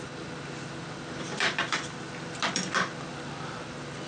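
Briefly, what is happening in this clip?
Light clicks and taps of small plastic model-kit parts being handled and fitted together, in four short clusters.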